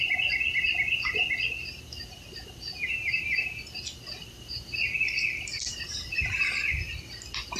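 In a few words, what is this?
insects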